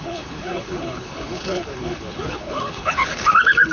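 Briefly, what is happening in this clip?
A puppy trapped in a hole in a wall whimpering.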